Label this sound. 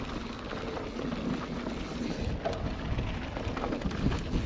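mountain bike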